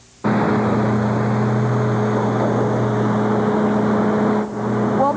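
Truck engine running steadily with a low hum, cutting in suddenly after a moment of silence. A voice starts talking over it near the end.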